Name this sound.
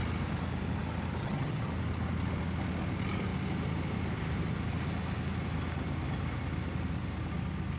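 engine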